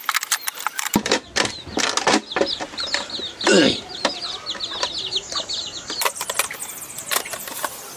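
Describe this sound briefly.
Thin plastic bottle being handled, crackling and clicking under the hands.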